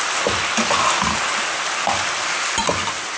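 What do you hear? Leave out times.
Chicken pieces frying in hot oil with onions and garlic in a pan, sizzling steadily while a metal spoon stirs them, clinking and scraping against the pan.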